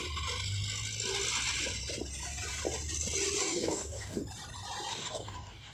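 Wind rushing over the microphone of a phone carried on a moving motorcycle, a hiss that swells through the middle and eases near the end, over the low rumble of the motorcycle in traffic.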